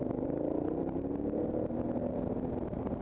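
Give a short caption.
Motorcycle engine running as the bike climbs a mountain road, its pitch rising and falling with throttle and gear changes, over steady rushing noise.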